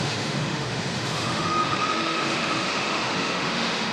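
Steady distant city background noise with a far-off engine drone; a faint thin whine comes in about a second in and fades before the end.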